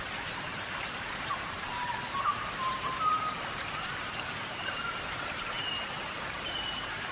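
A steady hiss with short, high whistled notes, some with a quick upward flick; in the second half, higher short notes repeat about once a second.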